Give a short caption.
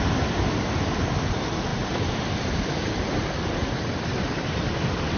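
Ocean surf washing on a beach, with wind rumbling on the microphone.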